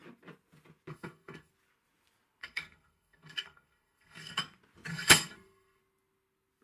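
Metal clinking and knocking as a metal rod is threaded into a Noga magnetic base and the base is handled: a run of light clicks, then a few louder knocks, the loudest about five seconds in, ringing briefly.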